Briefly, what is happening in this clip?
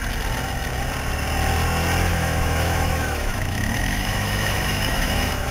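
Quad bike (ATV) engine running steadily at low speed, heard from a camera mounted on the machine, with crackling noise on the microphone.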